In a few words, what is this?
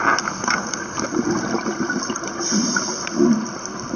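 scuba bubbles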